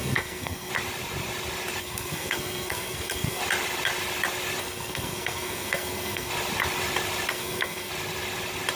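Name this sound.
hammer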